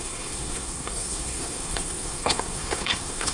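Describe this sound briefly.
Insects shrilling steadily at a high pitch.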